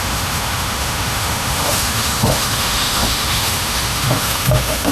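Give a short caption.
Fish cake, onion and chili peppers sizzling in a frying pan as they are stir-fried with a wooden spatula: a steady frying hiss with frequent short knocks and scrapes of the spatula against the pan.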